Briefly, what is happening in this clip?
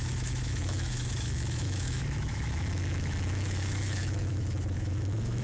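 Quad (ATV) engine running steadily and loudly, working up a steep muddy climb, its pitch rising and falling a little.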